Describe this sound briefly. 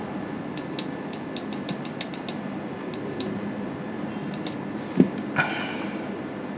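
Scattered light clicks of a computer mouse and keyboard, some in quick runs, over a steady faint hum.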